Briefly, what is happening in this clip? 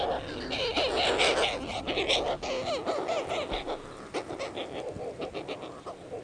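Short-tailed shearwaters (mutton birds) calling.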